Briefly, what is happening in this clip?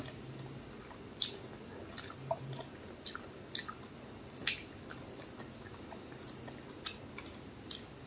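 A person eating close to the microphone.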